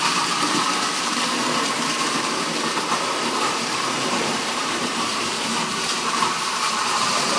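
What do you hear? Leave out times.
Battery-powered Distler H0 toy trains running on their track.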